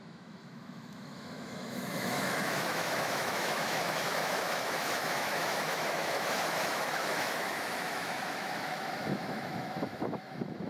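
A Velaro high-speed train passing through the station at speed. Its rushing noise of wheels on rail and air grows over a couple of seconds and holds loud and steady. Near the end it breaks into a run of sharp, gusty thumps of wind buffeting the microphone in the train's wake.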